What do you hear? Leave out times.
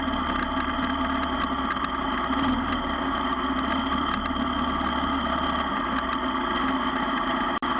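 ATV engine running at a steady, low-speed pace on a rough dirt trail, loud and even with hardly any change in pitch.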